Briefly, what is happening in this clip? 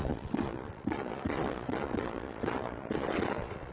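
Many fireworks and firecrackers going off at once.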